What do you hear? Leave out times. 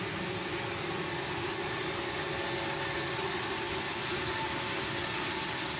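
Jet engines of an A-10 Thunderbolt II, its two General Electric TF34 turbofans, running on the ground: a loud, steady rush with a high turbine whine. The sound changes abruptly a few times, as if from shots edited together.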